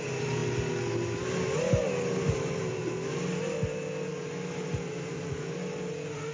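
Motors and props of a 5-inch FPV racing quadcopter whining, heard through its onboard microphone. The quad has Lumenier RX2206 2350Kv brushless motors on 4S with Gemfan 5x4 triblade props. The steady pitched drone dips and rises a little with throttle and falls slightly near the end, with occasional low thumps.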